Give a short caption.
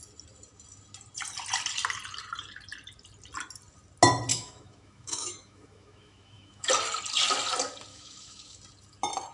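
Water poured from a glass into a steel pan of hot oil, in several pours.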